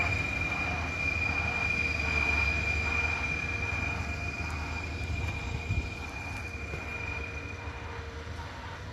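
Road-rail excavator running along the track on its rail wheels, moving away: a steady engine rumble with a steady high whine, both fading gradually, the whine dying out near the end. A single short knock about five and a half seconds in.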